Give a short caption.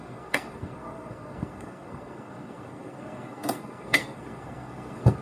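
Spoon and fork clinking and scraping against a plate while eating: a handful of scattered clicks.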